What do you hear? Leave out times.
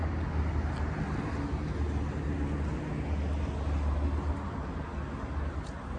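City road traffic.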